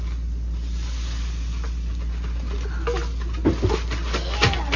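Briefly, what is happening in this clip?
Kosher salt hissing faintly as it is poured into zip-top plastic bags of ice cubes.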